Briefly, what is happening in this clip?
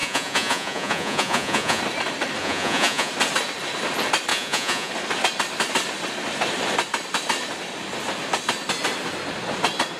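Freight train of tank cars and covered hoppers rolling past, its steel wheels clacking over rail joints again and again over a steady rolling noise.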